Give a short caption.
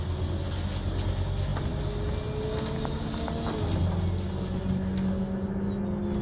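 Bus heard from inside while it drives: a steady low engine rumble, with drivetrain tones that slowly rise and fall in pitch as it changes speed. Scattered clicks and rattles come from the cabin.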